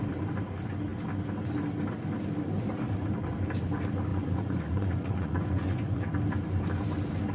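Light, irregular taps of a knife on a cutting board as tomato is chopped into small pieces, over a steady low hum.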